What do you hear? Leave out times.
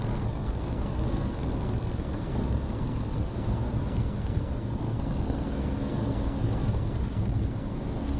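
Steady low road and wind roar inside a BMW 330d's cabin while cruising on the Autobahn.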